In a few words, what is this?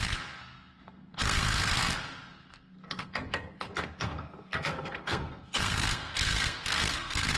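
impact wrench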